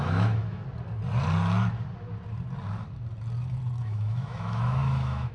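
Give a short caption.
Bigfoot monster truck's engine revving hard in repeated bursts, the pitch climbing with each stab of throttle and falling back.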